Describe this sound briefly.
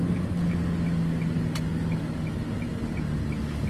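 Car driving, heard from inside the cabin: a steady rumble of engine and tyre road noise with a few scattered clicks.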